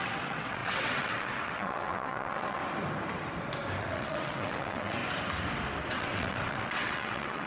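Ice hockey play: sharp cracks of stick and puck impacts, the loudest about one and a half seconds in and another near the end, over a steady hiss of rink noise.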